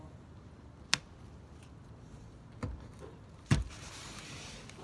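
Tools and gear being handled on a vehicle roof: a sharp click about a second in, then a couple of duller knocks, and a soft hiss near the end.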